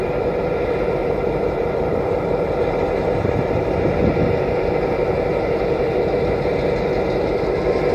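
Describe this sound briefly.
EMD SD9 diesel locomotives running steadily, their 567 V16 engines working as the units pull a cut of cars slowly through the yard. The drone slowly gets louder as they draw nearer.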